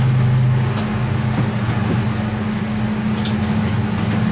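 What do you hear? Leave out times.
Steady low hum with scattered small clicks of tools being handled.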